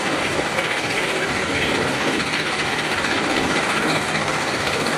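Four-wheel tractor's engine idling steadily.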